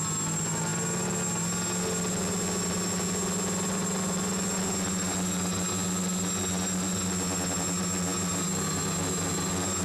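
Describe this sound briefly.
The four Turnigy D2830 1000KV brushless motors and propellers of an X550 quadcopter hum steadily in low flight, heard close from a camera on the frame. Their pitch wavers up and down as the flight controller keeps adjusting the throttle.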